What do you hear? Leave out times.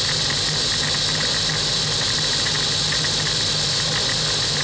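Microlight aircraft engine and propeller running steadily at a constant setting: a loud, unchanging drone with a steady high-pitched whine over it.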